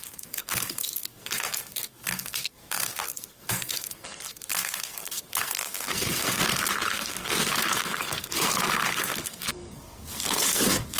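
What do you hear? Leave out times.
Slime and soft clay being squeezed, pulled and torn by hand, close to the microphone: dense crackling, squishing and popping.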